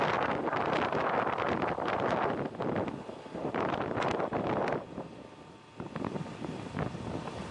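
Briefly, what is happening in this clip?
Wind buffeting the microphone of a motorcycle riding at speed, in loud gusts.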